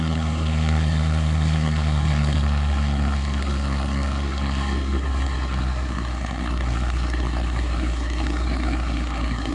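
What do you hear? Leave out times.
Farmall tractor engine running hard while pulling a weight-transfer sled.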